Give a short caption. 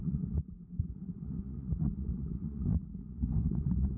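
Shallow creek water running and trickling over rocks and leaves.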